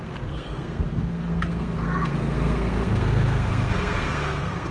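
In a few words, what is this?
mechanical rumble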